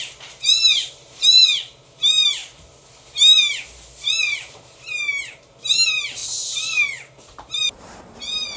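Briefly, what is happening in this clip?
Very young bottle-fed kitten mewing over and over.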